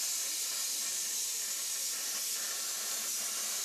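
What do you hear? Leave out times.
CNC plasma cutter torch cutting steel plate.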